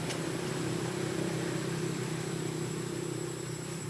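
A steady low engine hum, rising a little in the first second or two and then slowly easing off.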